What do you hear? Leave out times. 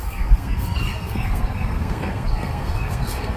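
Outdoor ambience: birds chirping in short repeated calls over a steady low rumble, with a few sharp clicks or knocks scattered through.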